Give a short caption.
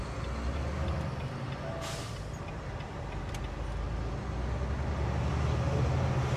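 Semi-truck diesel engine running, heard from inside the cab.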